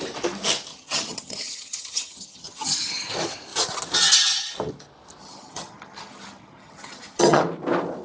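Cardboard packaging of a new HVAC unit being pulled off and handled: scraping, rustling and knocks of cardboard, with a loud thump near the end.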